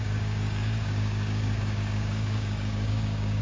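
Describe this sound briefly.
2013 Honda CBR600RR's inline-four engine idling steadily through a Moriwaki aftermarket silencer.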